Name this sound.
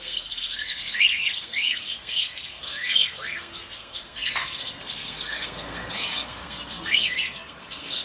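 bird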